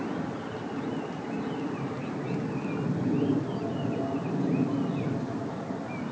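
Steady low outdoor rumble with faint, brief high bird chirps scattered throughout.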